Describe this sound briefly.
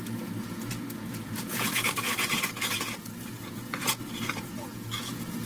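Wooden spatula stirring and scraping rice with diced Spam in a nonstick frying pan, with light sizzling and a steady low hum underneath.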